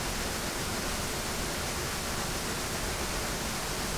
Kiekebuscher Spreewehr, Cottbus - river Spree weir noise and rythmic pattern
weir noise at the river Spree, the construction and water flow create a rythmic pattern
(Sony PCM D50, Primo EM172)
Cottbus - Chóśebuz, Brandenburg, Deutschland, 24 August 2019